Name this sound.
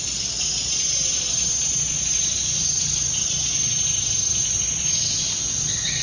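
insects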